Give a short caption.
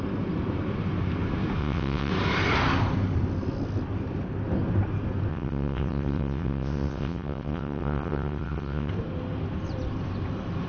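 Steady engine and road noise from a moving vehicle.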